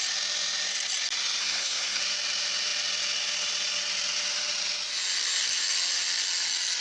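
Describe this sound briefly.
Electric angle grinder running with a steady high whine, its abrasive disc grinding rust off the head of a threaded steel bolt.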